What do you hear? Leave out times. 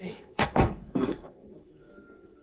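A few sharp knocks and clicks.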